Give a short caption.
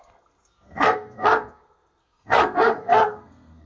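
German Shepherd barking in five bursts of two or three quick barks each.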